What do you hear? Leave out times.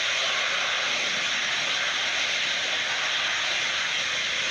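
Antonov An-124 Ruslan's four Progress D-18T turbofans running on the runway: a loud, steady jet hiss.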